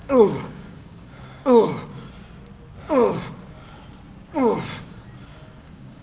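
A lifter's strained vocal exhalations on four reps, about one and a half seconds apart, each a short voiced breath falling in pitch, the sound of effort through a hard set.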